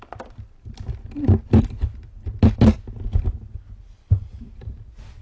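Handling noise from a hand-held camera: irregular thumps, knocks and rubbing against the microphone over a low rumble, with a cluster of loud knocks in the middle as the camera is moved around the engine bay.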